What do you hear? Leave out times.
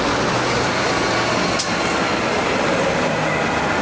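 Heavy city traffic at a busy intersection: trucks and a bus running past at low speed in a steady din of engines and street noise.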